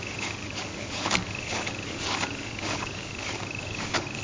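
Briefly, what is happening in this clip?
Cotton cloth rubbing over a smartphone's bare LCD glass: faint, irregular soft ticks and scuffs as the cloth wipes off small shards of broken screen glass. A thin steady high whine runs underneath.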